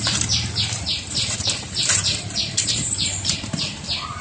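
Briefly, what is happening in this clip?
Lentils boiling in an iron wok over a wood fire, with scattered clicks and crackles.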